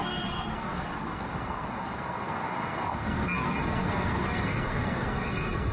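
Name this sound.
traffic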